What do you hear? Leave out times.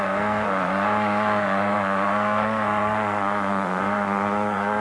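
Gasoline chainsaw running at high speed while cutting into a large tree trunk.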